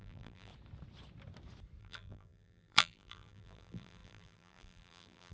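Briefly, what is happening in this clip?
Hand-cranked ice auger's steel blades scraping and grinding through thin lake ice, about two inches thick.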